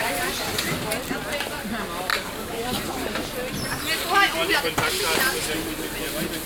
stuttgart, marktplatz, market
weekly market on the central market place - listen to the german schwäbisch accent
soundmap d - social ambiences and topographic field recordings
Stuttgart, Germany